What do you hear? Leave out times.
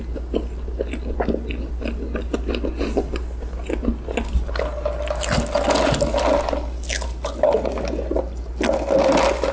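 Close-miked eating of chocolate layer cake with whipped cream: irregular spoon-scooping, biting and moist chewing sounds, a little crunch from crisp bits in the cake.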